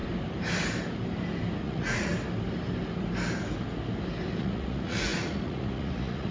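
A weightlifter's sharp, forceful breaths while holding a loaded barbell on the back between back-squat reps: four breaths, about one every second and a half, over a steady low hum.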